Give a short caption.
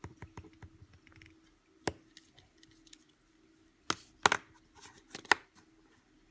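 Mechanical pencil writing on paper: the lead scratching in short strokes and taps.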